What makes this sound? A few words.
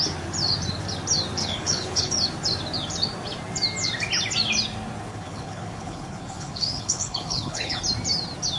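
parakeet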